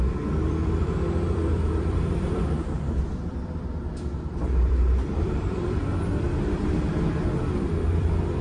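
Cummins ISCe 8.3-litre diesel engine and 5-speed ZF Ecomat gearbox of a Transbus ALX400 Trident bus running under way, heard inside the passenger saloon, with a faint gearbox whine rising in pitch. The engine note eases off about three seconds in, then comes back strongly about a second later.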